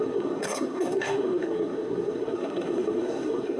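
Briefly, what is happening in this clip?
Singer 241-12 industrial sewing machine's motor humming steadily while not stitching.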